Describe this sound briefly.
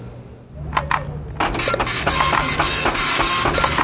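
A cash-register receipt printer printing: a dense, rapid rattle of clicks over a regular pulsing feed.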